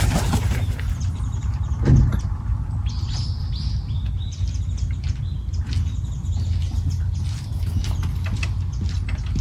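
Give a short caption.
Cat crunching dry kibble from a plate in short clicks, with small birds chirping over a steady low rumble.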